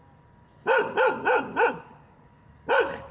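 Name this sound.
dog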